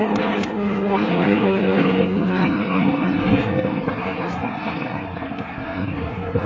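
Propeller-driven light aircraft passing overhead: a steady engine drone whose pitch sinks slowly, fading out about halfway through.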